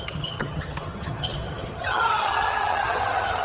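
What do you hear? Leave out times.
Table tennis rally.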